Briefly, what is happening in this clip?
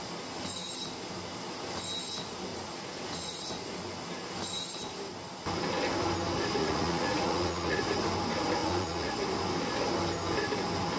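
Metal shaper cutting steel.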